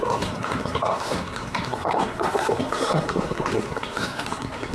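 Two French bulldogs eating from their bowls: irregular chewing and smacking, with short clicks of food and muzzles against the bowls.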